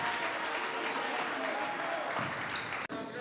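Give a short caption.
Live basketball game sound in a gym: a basketball bouncing on the hardwood floor with sharp repeated thuds, under indistinct shouting and chatter from players and spectators, echoing in the hall.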